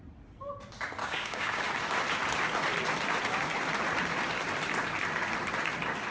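Audience applause with cheering, breaking out suddenly about half a second in and then going on as dense, loud clapping.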